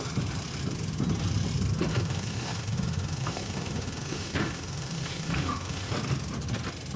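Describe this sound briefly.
Hand-cranked winch of a material lift, its ratchet pawl clicking steadily as the handle is wound to hoist a load, with a few sharper clicks along the way.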